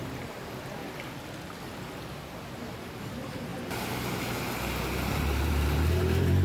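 Floodwater washing and sloshing along a street. After a cut, a motor scooter rides through the water toward the camera, its engine hum swelling over the last couple of seconds.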